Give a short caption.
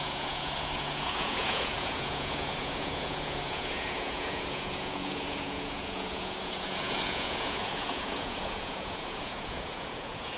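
Sea surf washing on a beach.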